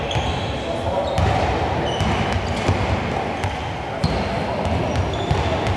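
Basketballs bouncing and thudding on a hardwood gym court during a team warm-up, a knock every second or so, with short high squeaks of sneakers and indistinct voices echoing in the large hall.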